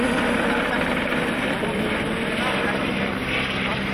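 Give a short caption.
Rally cars' engines at full stage pace.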